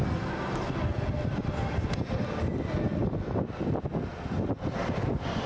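Remote-controlled fart-noise toy (The Pooter) playing a long, low fart sound with a rapid fluttering rasp.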